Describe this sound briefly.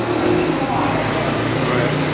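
Street traffic.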